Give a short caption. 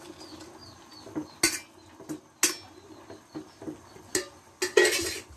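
Metal cookware clinking and knocking as a pot is tipped against a metal wok to add glass noodles (sotanghon). There are several sharp, separate clanks with short gaps, over a faint low hum.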